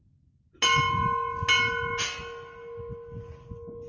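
Brass temple bell hanging in the doorway, struck three times: once nearly a second in, then twice in quick succession. Its tone rings on and slowly fades.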